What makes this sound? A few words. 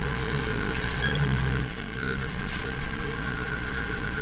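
truck engine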